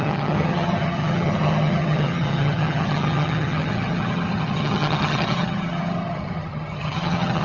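Off-road rock-racing buggy's engine revving hard under load as it climbs boulders, held high with small dips and rising again near the end. Short bursts of noise from the tyres spinning in loose dirt come about five seconds in and near the end.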